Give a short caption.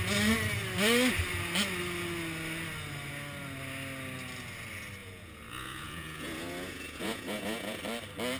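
KTM SX 105 two-stroke motocross engine revving hard and shifting as it is ridden around a dirt track. Its pitch climbs and drops repeatedly as the throttle opens and closes.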